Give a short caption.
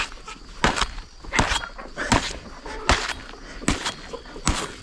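Panga (machete) chopping into a banana stalk.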